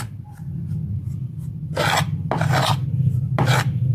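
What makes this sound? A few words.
spoon scraping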